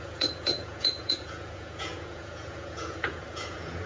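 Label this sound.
hammer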